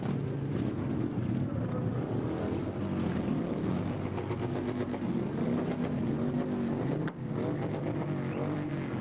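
Motorcycle engines running as a line of bikes rolls slowly past at low speed, their pitch rising and falling as riders blip the throttle.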